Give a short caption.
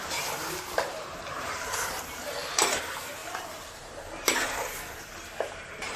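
A metal spoon stirring marinated mutton and masala in an aluminium pressure cooker, scraping through the meat with several sharp knocks against the pot's sides, over a steady sizzle of the meat frying.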